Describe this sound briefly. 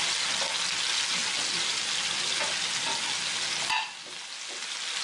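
Bacem tofu and tempeh frying in hot oil in a non-stick frying pan: a steady sizzle with scattered taps and scrapes of the spatula as the pieces are moved.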